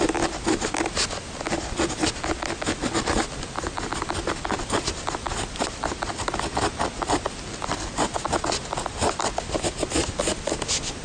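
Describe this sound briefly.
A 0.5 mm bullet-tip pen writing on paper: a steady run of quick scratches and ticks of the strokes.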